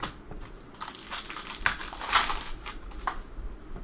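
Wrapper of a Panini Contenders Draft Picks basketball card pack crinkling and tearing as it is ripped open by hand. The crinkling starts about a second in and stops a little after three seconds, with a few sharp crackles.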